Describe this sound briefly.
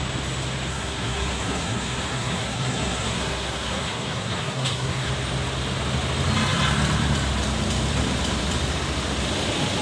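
Busy city-street traffic: jeepneys, vans and buses running slowly and idling in a jam.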